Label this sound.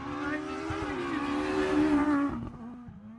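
rally car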